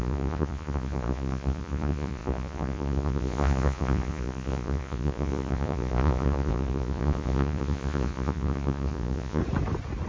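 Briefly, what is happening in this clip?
Strong wind buffeting the microphone, a loud gusting low rumble, over choppy lagoon water lapping and splashing.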